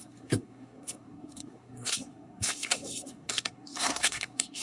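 A thick trading card being slid into a plastic card sleeve by hand: short crinkles, scrapes and clicks of the plastic in irregular bursts.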